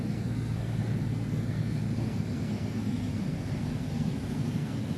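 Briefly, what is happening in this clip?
Fishing boat's engine running steadily with an even hum.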